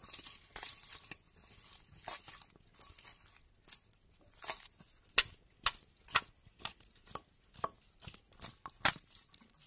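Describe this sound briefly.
A plastic sauce sachet crinkling as it is squeezed and handled.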